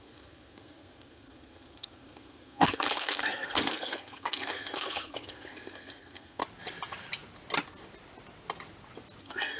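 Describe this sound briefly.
A person eating salted egg yolk popcorn: scattered small crunching and handling noises.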